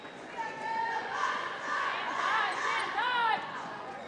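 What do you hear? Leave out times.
Basketball game play on a gym court: short, high-pitched squeaks repeating irregularly throughout, with a ball bouncing and the voices of cheerleaders and spectators in the hall.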